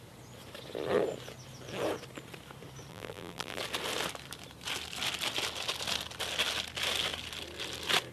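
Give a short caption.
Plastic food packaging and bags crinkling and rustling as they are handled and unpacked, with scattered clicks and knocks.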